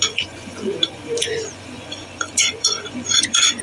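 Metal spoon stirring chocolate mug-cake batter in a ceramic mug, scraping and clinking against the sides, with a quick run of clinks in the last second or so.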